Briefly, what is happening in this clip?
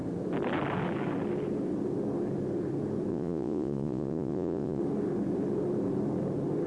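Aircraft engines droning steadily.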